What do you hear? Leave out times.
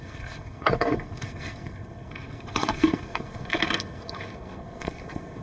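A kitchen knife knocking on a wooden chopping block as raw fish is cut, a few sharp, irregular strikes.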